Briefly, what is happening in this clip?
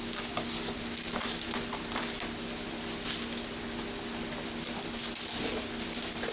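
Kitten clawing and batting at a fabric armchair cover and a toy wand.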